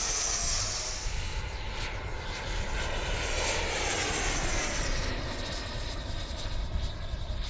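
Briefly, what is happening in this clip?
Electric ducted fan of a Sebart mini Avanti S RC jet (90 mm WeMoTec Midi Evo fan, HET Typhoon motor on 12S) in flight: a loud, high whine that slides down in pitch as the jet flies past.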